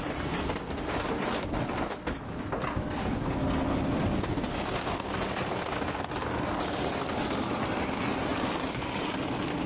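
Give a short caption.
Rear-loader garbage truck's packer blade running a compaction cycle, crushing broken wood and bulky junk in the hopper with a dense crackling over a steady hydraulic and engine hum.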